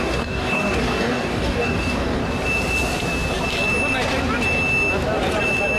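A vehicle's reversing alarm beeping steadily, one high beep about every second, over a running bus engine and people talking.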